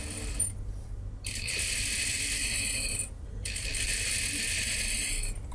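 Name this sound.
sewing machine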